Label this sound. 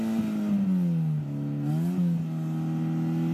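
car engine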